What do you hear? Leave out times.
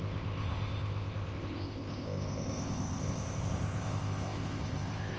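Turbocharged Toyota 3S-GE BEAMS inline-four running under load.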